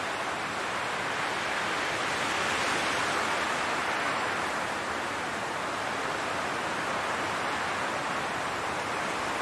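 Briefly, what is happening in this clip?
Wind blowing through a field of tall grass.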